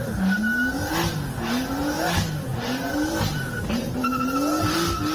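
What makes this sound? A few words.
car burnout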